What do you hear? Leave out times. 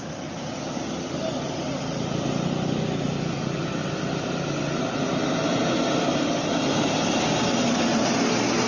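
A motor vehicle passing on the road.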